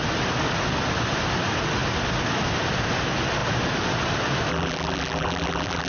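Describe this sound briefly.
Small waterfall pouring over rocks: a steady, even rush of falling water with no change in level.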